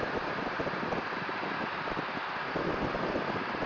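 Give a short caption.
Steady, loud rush of wind mixed with the drone of a biplane's engine in flight, heard from a camera on the wing.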